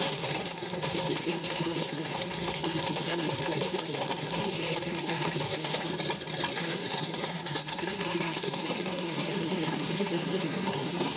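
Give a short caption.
Turbocharged 5.3-litre LS V8, built with 6.0 heads and a Howard's turbo camshaft, idling steadily with no load on it.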